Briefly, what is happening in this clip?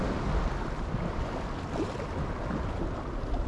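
Small sea waves washing and breaking over shoreline rocks, a steady surf noise with wind rumbling on the microphone.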